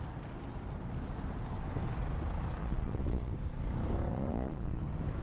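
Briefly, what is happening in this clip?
Windy street ambience on a city bridge.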